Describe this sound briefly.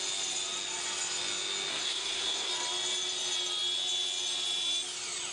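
Makita XAG21 18V cordless 5-inch grinder spinning up with a high whine and grinding a concrete slab through a dust shroud.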